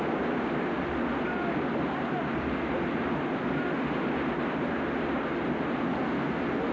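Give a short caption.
A loud, steady rushing din with a few faint voices in it, running without a break.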